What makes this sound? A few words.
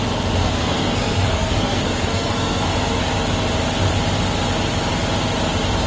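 car engine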